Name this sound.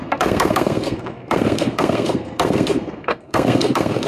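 rifle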